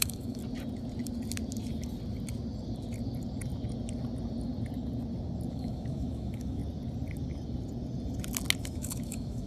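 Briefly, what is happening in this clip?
A groundhog cracking and chewing peanuts in the shell: irregular sharp crunches and clicks scattered over a steady low rumble.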